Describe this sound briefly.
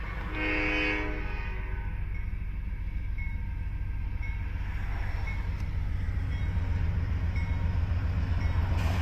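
Freight train's diesel locomotives approaching and passing a grade crossing.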